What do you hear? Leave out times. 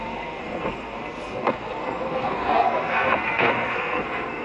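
Steady road and tyre noise on a wet road, heard inside a moving car through a dashcam's microphone.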